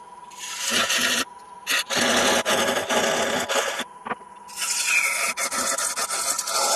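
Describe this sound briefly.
A hand turning tool cutting a spinning sycamore blank on a wood lathe.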